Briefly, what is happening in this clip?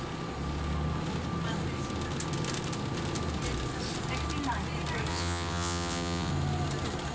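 Interior of a Neoplan USA AN459 articulated diesel transit bus: the engine idles at a stop.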